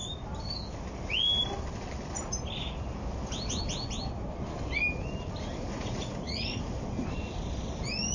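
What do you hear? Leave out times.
Small caged songbirds chirping continually.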